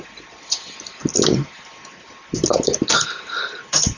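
Computer keyboard typing and mouse clicks: a few single sharp clicks and two short runs of keystrokes, about a second and a half and three seconds in, as the button title is typed as LOGIN.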